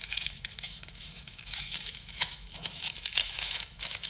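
White card-and-paper packaging being handled as a phone charger is worked out of its insert: irregular rustling and crinkling, with many small clicks and taps.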